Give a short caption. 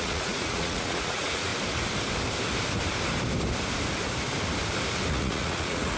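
A high-volume waterfall close by: a loud, steady rush of heavily falling water, the fall in full spate. Low, uneven rumbles come now and then from gusting wind buffeting the microphone.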